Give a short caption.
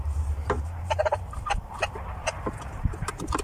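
Clicks, knocks and rubbing of wooden boards, plastic and metal parts being handled and fitted together while building a circular-saw miter-saw rig. The sounds come in several separate stretches, broken by two abrupt drops to near silence.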